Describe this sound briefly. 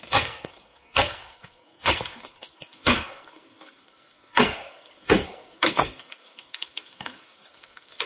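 A blade chopping into a green bamboo stem.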